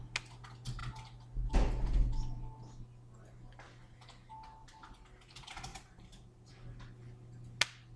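Hands tapping, clapping and brushing against each other and against clothing while signing, a scatter of soft taps and clicks over a low steady hum. A louder, muffled bump comes about a second in and a single sharp clap about seven seconds in.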